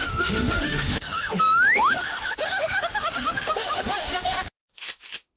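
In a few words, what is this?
laughter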